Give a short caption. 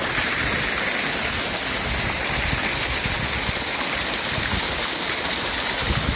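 Hill burn in spate rushing steadily over a small rocky waterfall and down a grassy channel: a mad amount of water, swollen after heavy rain.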